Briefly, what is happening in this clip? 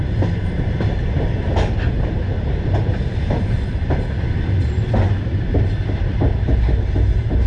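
Passenger train coaches rolling slowly into the terminus over station yard tracks: a steady low rumble with irregular clicks of the wheels over rail joints and switches.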